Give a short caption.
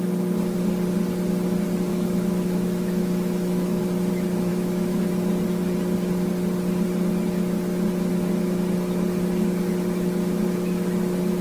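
Steady electrical hum: a low drone with several fixed higher tones over it, unchanging throughout.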